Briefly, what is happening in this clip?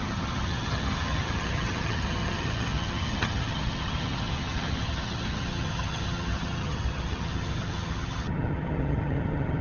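Steady low drone and road noise inside a Mercedes-Benz truck cab as the truck drives.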